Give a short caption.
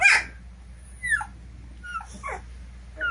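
Twelve-day-old Cane Corso puppies whimpering and squealing: many separate high cries, some drawn out and falling in pitch.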